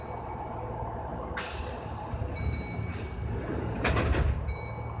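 Kintetsu 6020-series train standing at a station platform: a steady low hum from the train, three short high beeps, a hiss about one and a half seconds in and a louder rush of noise just after four seconds.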